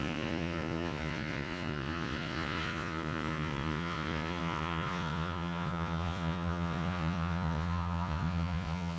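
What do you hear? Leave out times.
Boeing 737 jet engines running up, a low rumble under a whine that slowly rises in pitch and grows louder as the airliner moves off down the runway, typical of spooling up for take-off.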